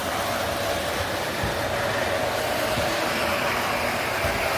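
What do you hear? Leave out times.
Lionel model trains running on the track, a steady rolling clatter of wheels and motors.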